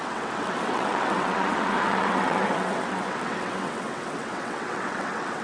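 Rushing noise of road traffic going by, swelling about one and a half seconds in and slowly fading.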